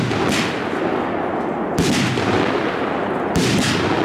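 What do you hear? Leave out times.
Klasek Barracuda 45 mm calibre, 36-shot F3 firework cake firing.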